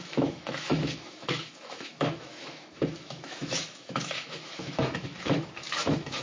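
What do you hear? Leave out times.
Metal filling knife stirring powdered filler and water in a plastic bucket, scraping and knocking against the bucket's sides and base in a steady run of irregular clicks and scrapes.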